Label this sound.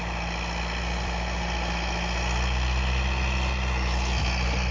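tractor engine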